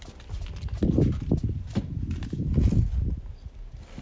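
Footsteps and handling noise from a handheld camera being carried, a run of low knocks and rumbles about a second in that fades near the end, with a few light clicks.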